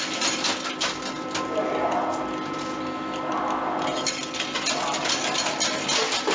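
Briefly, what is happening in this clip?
Coin pusher arcade machine being fed coins: a run of metallic clinks and clicks as coins drop onto the moving pusher shelf and the coin field, over a steady machine hum.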